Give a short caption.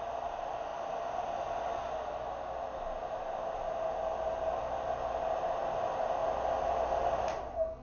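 A hair dryer, powered from a portable power station's inverter, runs steadily on its low setting.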